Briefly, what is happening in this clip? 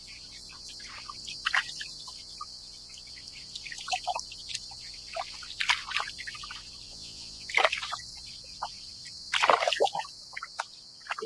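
Steady high-pitched cicada chorus.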